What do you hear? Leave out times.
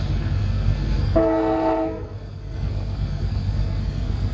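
Approaching CSX ST70AH locomotive 8909 sounding its multi-note air horn.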